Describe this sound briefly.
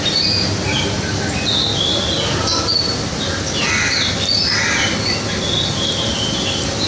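Many birds chirping and twittering without a break.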